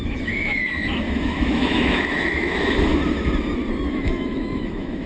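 Heavy wind buffeting on a GoPro's microphone as it rides an inverted steel roller coaster train at speed through an inversion, a dense rough rush. A faint high wavering sound rides over it from about half a second to two and a half seconds in.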